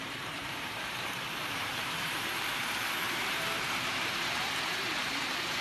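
Steady din of a busy exhibition hall: many visitors talking at once, with model trains running on the layout.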